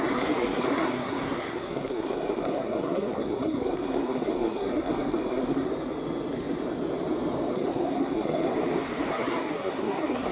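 Handheld gas torch burning steadily with a continuous rushing hiss as its flame is swept over a wooden board, scorching the surface.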